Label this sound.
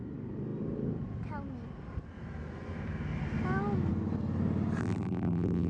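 vehicle engine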